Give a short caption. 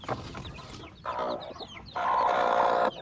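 Native chickens and chicks clucking and calling around a grain feeder, with scattered sharp knocks.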